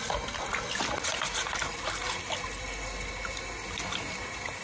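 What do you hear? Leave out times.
Water trickling steadily, with scattered sharp knocks and clicks.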